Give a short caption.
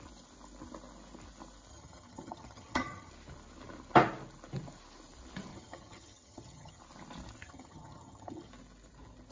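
Amber ale foaming and sizzling in a hot pot of dark roux and chopped vegetables, stirred with a wooden spoon, a steady hiss throughout.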